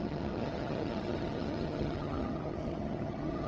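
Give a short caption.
Tokyu 5050 series train's Hitachi IGBT-VVVF inverter and traction motors whining, heard from inside the car.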